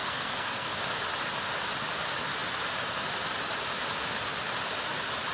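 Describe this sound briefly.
Waterfall cascading over rock ledges into a shallow pool: a steady, unbroken rush of falling water with a bright hiss.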